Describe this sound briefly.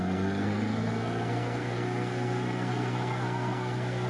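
Modified UAZ off-roader's engine pulling under load through deep mud and water.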